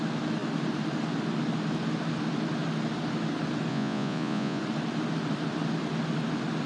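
A fan unit running steadily: a constant rush of air with a low hum.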